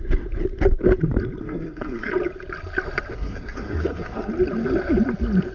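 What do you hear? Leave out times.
Underwater sound picked up by a submerged action camera in a swimming pool: muffled gurgling and bubbling over a steady low hum, with a few sharp clicks.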